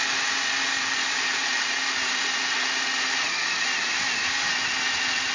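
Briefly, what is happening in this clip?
Parkside PKSA 20-Li B2 20 V cordless electric chainsaw running steadily under load, its chain cutting through a thick log that is at the limit of its 23 cm cutting length.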